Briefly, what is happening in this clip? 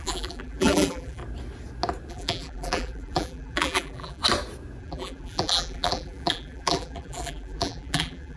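Plastic toys and packaging being handled in an unboxing: irregular runs of taps, clicks and knocks.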